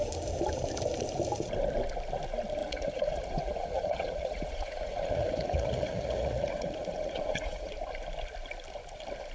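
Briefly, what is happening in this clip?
Muffled underwater water noise recorded by a GoPro inside its waterproof housing during a reef dive.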